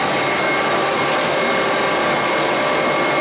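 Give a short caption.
Hydraulic pump test rig running steadily: a loud, even machine noise with several steady whining tones over it.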